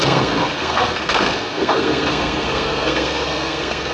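A boat's engine running steadily, heard as a dull drone on an old 1940s film soundtrack, with a couple of faint knocks about a second in.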